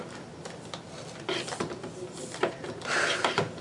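Soft rustling and light clicks of a doll in a wool plaid circle skirt being handled, the skirt fabric brushing against the hands, with two stronger rustles about one and a half seconds in and about three seconds in.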